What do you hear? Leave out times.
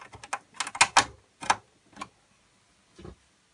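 An HDMI cable being pulled out of and pushed back into the rear socket of an AV receiver, to make it resync to the input.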